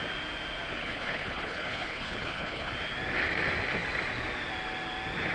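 RC scale rock crawler's electric motor and gear train whining, the pitch drifting up and down with throttle, over a steady hiss. A louder rush of noise comes about three seconds in and again near the end.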